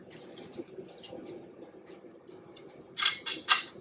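Hinged metal garlic press being handled over a wooden cutting board as a fresh garlic clove is loaded: faint clicks, then a brief run of sharp metallic clicks and scrapes about three seconds in.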